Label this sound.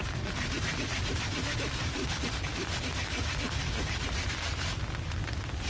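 knife on wood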